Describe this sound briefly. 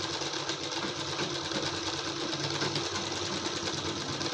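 Sewing machine running steadily as it stitches a binding strip along a blouse neckline.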